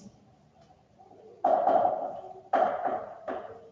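A marker pen writing on a whiteboard. There are about four sharp strokes in the second half, each starting suddenly and fading quickly.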